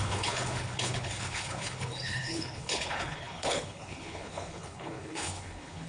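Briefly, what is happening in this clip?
Metal spoon and spatula clinking and scraping against a tawa as ghee is spread on a methi paratha and the paratha is turned.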